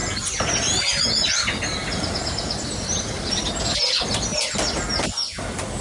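Small birds chirping in short snatches over steady background noise.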